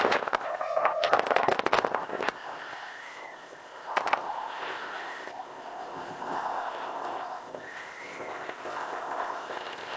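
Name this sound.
wind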